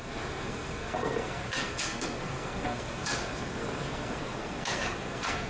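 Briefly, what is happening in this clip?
Screwdriver tips prying and scraping at a stubborn snap ring inside a 5L40E transmission case: many separate sharp metallic clicks and clinks at irregular intervals, over a steady low hum.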